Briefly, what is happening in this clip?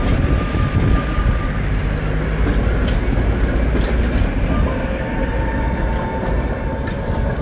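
Trams rolling past close by: a steady rumble of steel wheels on the rails, with thin whining tones coming and going and scattered clicks and knocks.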